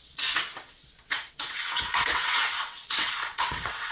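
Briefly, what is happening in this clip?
Repeated hockey wrist shots off a plastic shooting pad.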